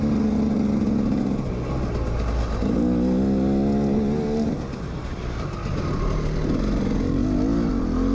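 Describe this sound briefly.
2011 KTM 300 single-cylinder two-stroke enduro engine being ridden along a trail.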